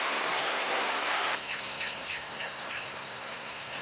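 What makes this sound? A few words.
stream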